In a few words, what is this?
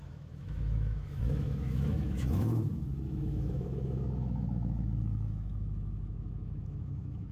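SUV engine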